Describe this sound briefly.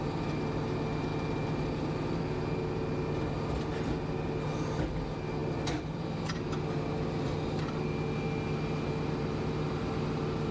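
Sawmill's engine and hydraulic drive running steadily at a constant pitch.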